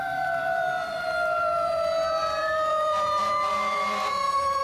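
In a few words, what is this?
fire truck siren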